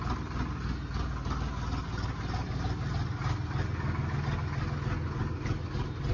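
Diesel tractor engine running steadily with a fast, even pulse.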